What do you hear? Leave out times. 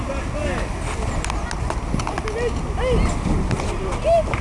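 Distant, overlapping shouts of young footballers and spectators calling across a pitch, with scattered sharp knocks of the ball being kicked.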